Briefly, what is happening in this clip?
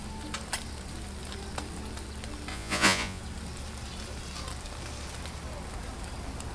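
Egg-and-cabbage toast patties sizzling on a flat-top griddle, under a steady low hum.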